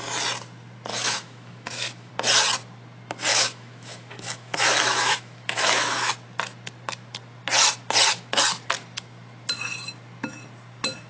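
Irregular rasping, scraping strokes of kitchen food preparation, about twenty of them, some short and some nearly a second long. A light ringing clink comes near the end.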